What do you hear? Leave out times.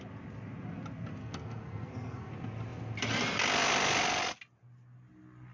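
Power impact wrench on a long socket extension.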